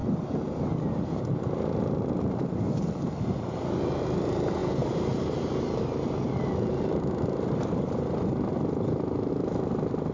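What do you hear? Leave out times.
Fishing boat's engine running steadily, a constant low drone.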